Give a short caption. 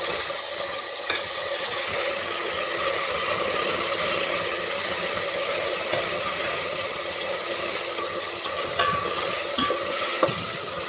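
Shallots frying in hot oil in a metal pot, sizzling.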